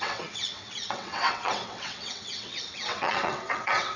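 Small birds chirping, many short, quickly falling calls one after another, with a couple of louder knocks about three seconds in.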